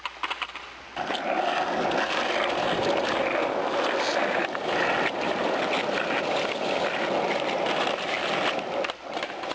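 Skateboard wheels rolling over rough asphalt: a steady, loud grinding rumble that starts suddenly about a second in, after a few sharp clicks, and fades near the end.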